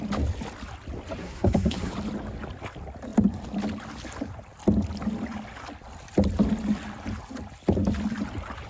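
Canoe being paddled hard through choppy water, a sharp stroke sound about every second and a half, six in all, over the steady rush of water and wind on the microphone.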